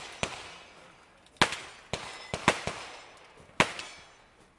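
Gunshots on a shooting range: several sharp cracks at irregular intervals, each trailing off in a short echo.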